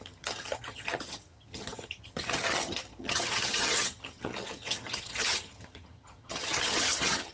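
Gift-wrapping paper rustling and crinkling in several short bursts as a wrapped present is picked up and handled.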